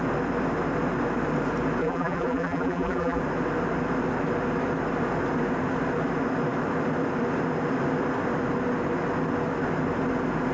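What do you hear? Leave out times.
Boeing 737-800 passenger cabin in cruise: an even rush of airflow and engine noise with a constant low hum, unchanging throughout.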